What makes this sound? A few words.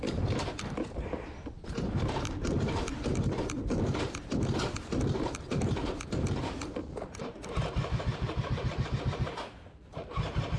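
scooter engine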